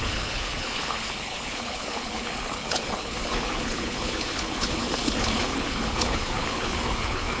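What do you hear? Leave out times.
Riding noise from an electric mountain bike on a trail: wind rumbling on the chest-mounted action camera, tyres running over rough ground, and a steady rattle of small clicks from the bike.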